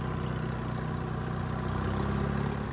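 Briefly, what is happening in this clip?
Detroit Diesel 2-71 two-cylinder two-stroke diesel in an old Allis-Chalmers HD5 crawler dozer, running steadily at low speed.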